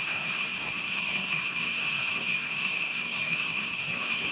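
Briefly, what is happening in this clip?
Large vertical band saw in a sawmill running and cutting through a neem log, with a steady high-pitched whine from the blade.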